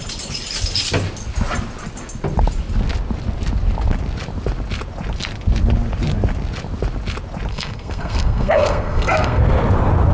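Footsteps on a tarmac path, then a dog barking a few times near the end.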